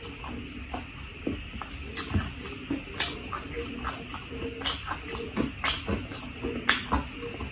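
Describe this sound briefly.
Close-up mouth sounds of eating fried food.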